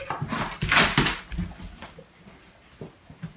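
A dog moving about on a wooden floor: a brief rustling burst about half a second in, then a few faint clicks of its claws on the boards.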